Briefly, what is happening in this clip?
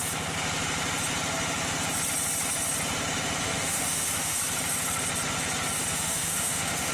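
Band sawmill running steadily, its band saw blade cutting lengthwise through a kenitu (star apple) log with a continuous mechanical drone.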